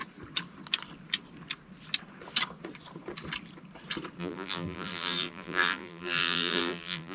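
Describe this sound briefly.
Close-up eating sounds as squid adobo is eaten by hand: chewing and lip smacks.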